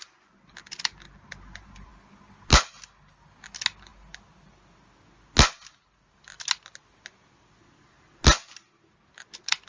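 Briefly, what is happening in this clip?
ASG Dan Wesson CO2 airsoft revolver firing 6 mm glass BBs.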